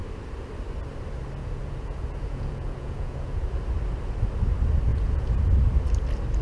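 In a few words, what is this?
wind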